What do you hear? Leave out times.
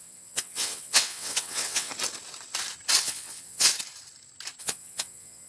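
Irregular sharp knocks and short rustling scrapes, about two dozen, as a machete and hands work at a sugar palm's flower stalk close to the microphone.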